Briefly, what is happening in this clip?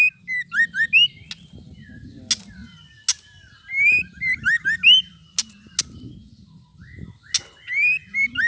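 Female white-rumped shama (murai batu) giving its ketrekan calls.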